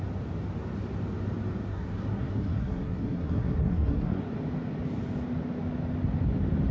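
Wake boat with a 6-liter, 400 hp inboard engine running under way, fully ballasted: a steady engine drone with the rush of its hull and wake through the water, the hum growing a little stronger in the second half.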